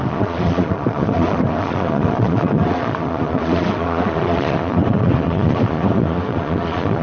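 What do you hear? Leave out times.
Boat engine running steadily while under way on the river, with wind buffeting the microphone in irregular gusts.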